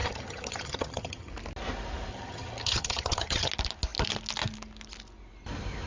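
Hard plastic toy airplanes cracking and snapping under a slowly rolling car tyre: a quick run of sharp cracks in the middle. At the start, a spraying hiss fades out as a drink can bursts under the same tyre.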